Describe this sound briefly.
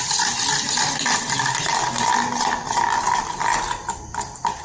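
Metal spoon stirring and scraping against a stainless steel bowl while mixing egg batter with cornflour and flour.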